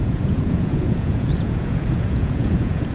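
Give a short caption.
Steady low rumble of wind buffeting the microphone, with the river's current flowing beneath it; the wind is strong enough to keep the angler's light bait rig from carrying forward on the cast.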